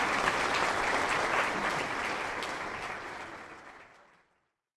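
Crowd applauding, a dense patter of many hands clapping, fading out over the last couple of seconds into silence.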